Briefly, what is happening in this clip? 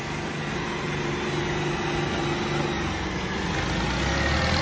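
Tractor diesel engines labouring under heavy load in a tractor tug-of-war pull.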